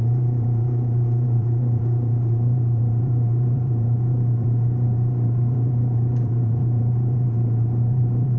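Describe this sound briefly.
Small benchtop metal lathe running at a steady speed with a constant low hum, turning down a lead casting.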